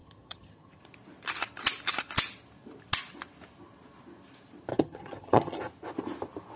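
Sharp plastic-and-metal clacks from handling a WE Glock 18C airsoft pistol and its magazine, several snaps in quick succession about one and a half to three seconds in. Duller knocks follow near the end as the pistol is set down into its moulded pulp-fibre box tray.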